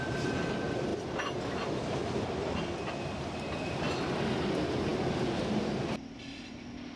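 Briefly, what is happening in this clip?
Freight train wagons rolling past close by, wheels rumbling and clattering over the rails, with short bursts of high-pitched wheel squeal.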